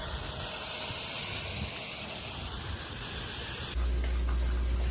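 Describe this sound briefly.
Garden hose spraying water onto asphalt roof shingles around a turbine vent: a steady hiss of spray and splashing, part of a hose test for leaks.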